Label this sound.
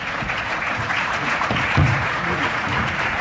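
applause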